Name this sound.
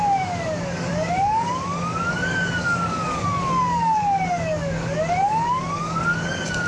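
siren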